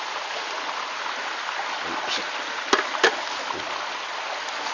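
Two sharp clicks about a third of a second apart, roughly three seconds in: wooden chopsticks being set down against a metal camp cup. Underneath, a steady rushing hiss.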